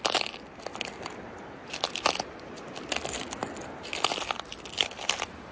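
Footsteps in shoes crunching over ground littered with sticks and twigs: irregular sharp crunches, a few each second.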